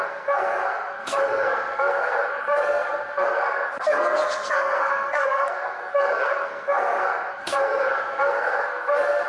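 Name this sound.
dog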